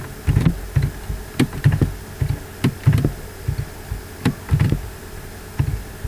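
Computer keyboard keystrokes and mouse clicks: irregular sharp clacks, each with a dull low thud, a few a second, over a faint steady electrical hum.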